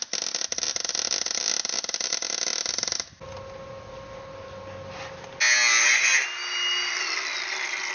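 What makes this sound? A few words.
MIG welder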